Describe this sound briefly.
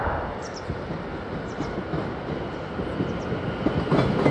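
London Overground Class 710 electric multiple unit running through the station, its running noise swelling.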